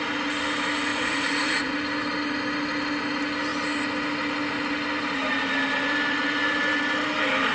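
Hydraulic pump of a 1/14-scale RC Volvo 360L excavator running with a steady whine as the arm and bucket dig and scoop soil. A brighter hiss joins in from about half a second to two seconds in, and again briefly near four seconds.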